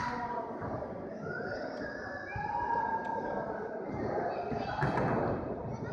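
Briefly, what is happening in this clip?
Skateboard wheels rolling over a plywood mini ramp, with thuds from the board.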